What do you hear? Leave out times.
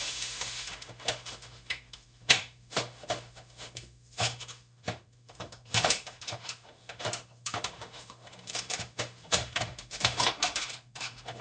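Irregular clicks, taps and knocks of an Epson WF-2650 inkjet printer's plastic and metal parts being handled and pried apart during disassembly.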